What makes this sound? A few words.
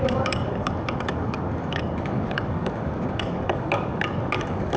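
spoon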